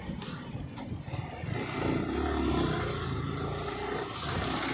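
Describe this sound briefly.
Yamaha R15M's single-cylinder engine running with road noise while riding through town traffic.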